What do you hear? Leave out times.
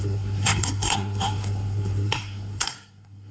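Clinks, taps and scrapes of a metal ring and other small metal pump parts being handled and fitted into the aluminium housing of a diesel injection pump, in clusters of sharp clicks. A steady low hum runs underneath.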